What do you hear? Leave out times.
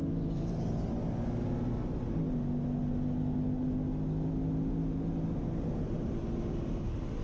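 Sports car's flat-four engine heard from inside the cabin under hard acceleration on a track lap, its pitch climbing through each gear and dropping back several times at shifts and braking for corners, over steady tyre and road noise.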